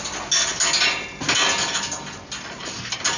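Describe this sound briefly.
Irregular clicks, taps and rustles of hands working at a wire cat cage and a fabric floor mat.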